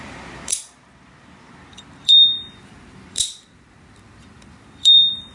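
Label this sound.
lighter lid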